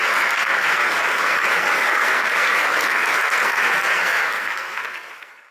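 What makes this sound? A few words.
applause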